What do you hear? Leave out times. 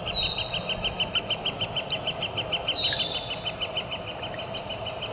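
Birds calling.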